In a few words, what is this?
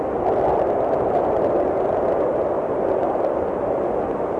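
wind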